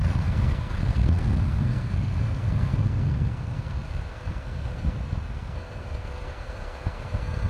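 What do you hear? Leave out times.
Tractor engine running steadily with a steady whine, while wind buffets the microphone in gusts.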